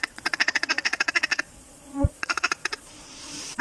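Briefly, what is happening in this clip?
Wild ducks calling in bursts of rapid quacks as flocks fly overhead.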